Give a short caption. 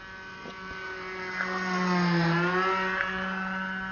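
O.S. Max .40 two-stroke glow engine with a 10x5 propeller running steadily on a model airplane in flight.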